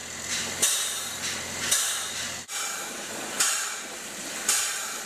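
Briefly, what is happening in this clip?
Bentonite grout mixing rig running.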